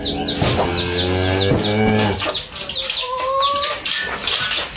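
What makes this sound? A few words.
cattle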